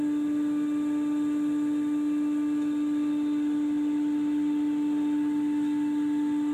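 Spice-processing plant machinery running: a loud, steady hum with one strong low tone and fainter higher tones over a light hiss, holding even throughout.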